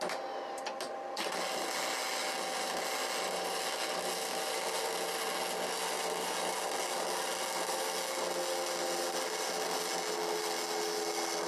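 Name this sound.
welding arc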